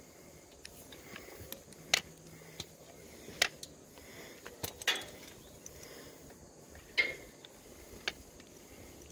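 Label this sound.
metal gear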